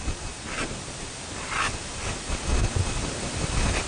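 Soft pastel stick scraping across paper in three short, faint strokes, with a soft low bump about three seconds in.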